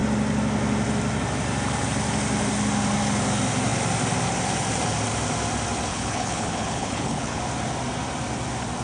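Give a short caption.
Loaded off-highway logging truck's diesel engine pulling up the road as it approaches.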